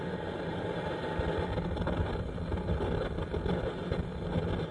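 Coleman Denali Exponent liquid-fuel stove burning just after being lit from its priming bowl, a steady rushing flame noise with a low rumble.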